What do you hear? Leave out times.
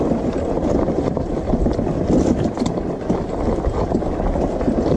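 Suzuki dirt bike engine running as it rides over a rocky gravel trail, heard from a helmet camera with wind rush and rattling clatter from the rough ground.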